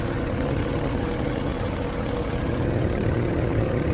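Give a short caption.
Mokai motorized kayak's single-cylinder engine running steadily through a prototype ES-kape 2.0 muffler.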